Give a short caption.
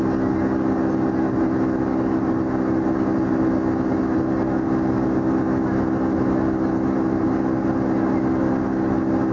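Boeing 757-200's Pratt & Whitney PW2037 turbofan at climb thrust, heard from a window seat over the wing: a steady jet roar carrying a stack of low buzzing tones, the 'buzzsaw' noise of the fan blade tips running supersonic.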